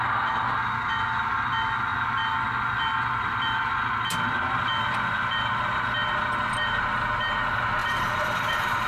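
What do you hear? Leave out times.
HO scale model train running on the layout: a steady whirring rush from the locomotive and wheels on the track.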